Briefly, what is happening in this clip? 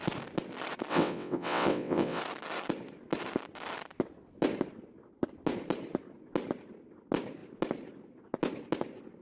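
Aerial fireworks going off shot after shot.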